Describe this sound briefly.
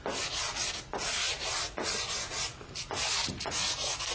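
Quick strokes of a thick drawing stick scratching across paper on an easel board as tree branches are drawn.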